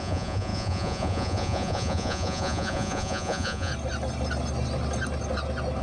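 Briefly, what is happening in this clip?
Komatsu crawler bulldozer's diesel engine running steadily under load while it pushes soil with its blade, with its steel tracks clanking and giving short high squeaks now and then.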